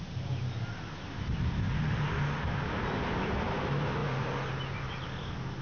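Bald-faced hornets buzzing around their paper nest: a low wing hum that comes and goes. A soft hiss swells and fades in the middle.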